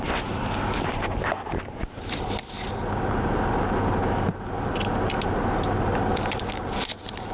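Close rubbing and rustling of handling under a car's dashboard, broken by a few scattered sharp clicks of hand tools.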